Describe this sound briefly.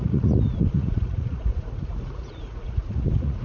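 Wind buffeting the microphone: an irregular low rumble that surges and fades in gusts, with faint high chirps now and then.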